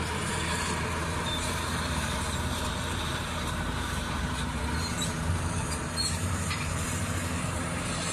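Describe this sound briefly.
Caterpillar D6R bulldozer's diesel engine running steadily, with a few sharp clanks.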